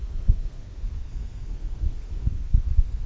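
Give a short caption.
Handling noise on a handheld camera's microphone.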